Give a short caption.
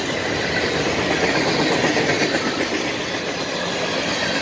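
Freight train boxcars rolling past on the rails: a steady rumble and clatter of wheels with some high wheel squeal.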